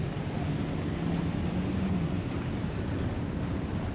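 Steady street traffic noise, with a low engine hum for the first couple of seconds.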